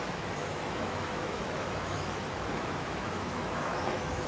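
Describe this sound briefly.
Steady outdoor background hiss with faint, scattered, high-pitched chirps, during a held silent stretch.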